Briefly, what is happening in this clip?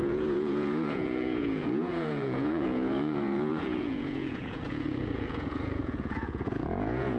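Motocross bike engine being ridden hard.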